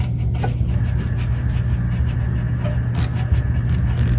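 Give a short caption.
Cotton swab scrubbing over the tape heads and capstan of a cassette deck, with small scratchy clicks and rubs, over a steady low hum.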